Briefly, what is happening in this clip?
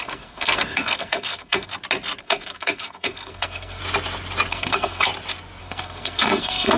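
Half-inch ratchet with a 15 mm deep-well socket working a brake caliper bolt loose: irregular runs of pawl clicks and metal clinks.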